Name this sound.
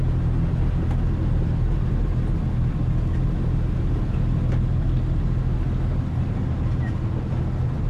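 outboard motor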